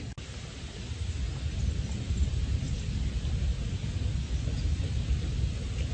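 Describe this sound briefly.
Wind buffeting the microphone as a steady low rumble with no clear tone.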